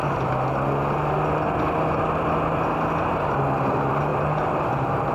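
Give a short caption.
Inside the cabin of a 1992 BMW 320 (E36) driving on a snowy road: its 2.0-litre inline-six runs steadily under the tyre and road noise.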